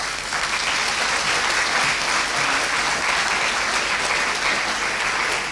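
Audience applauding: many hands clapping at once, starting abruptly.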